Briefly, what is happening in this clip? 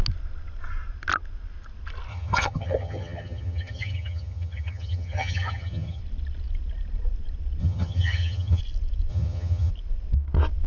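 Muffled underwater sound heard through a GoPro's waterproof housing: a steady deep rumble of moving water, with sharp clicks and knocks scattered throughout and several short bursts of gurgling.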